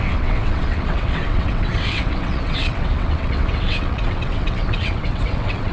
羅東林業文化園區, Luodong Township - Beside railroad tracks
Air conditioning noise, Trains traveling through, Beside railroad tracks, Birdsong sound